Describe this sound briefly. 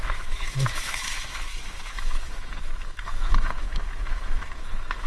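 Mountain bike riding fast down a rough gravel trail, heard from a camera on the bike or rider: a steady rumble of tyres and wind on the microphone, with rattles and knocks from bumps.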